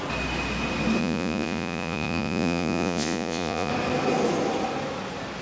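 A light-rail (LRT) train passing close by: a low rumble builds, peaks about halfway, then fades, with a steady high whine in its first half.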